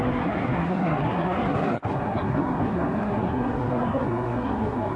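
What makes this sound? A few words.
ambient noise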